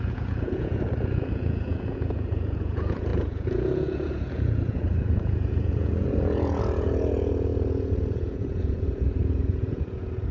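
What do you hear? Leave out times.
Motorcycle engine running steadily at road speed, with wind and road noise on the microphone.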